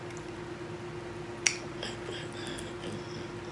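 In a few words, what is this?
cutlery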